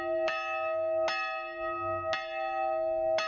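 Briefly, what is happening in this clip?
Small iron hard-cast (Eisenhartguss) church bell from 1921 by Schilling & Lattermann, strike note e'', being rung by hand and swinging. After a low rumble.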